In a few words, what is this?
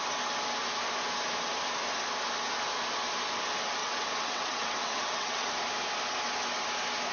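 combine harvester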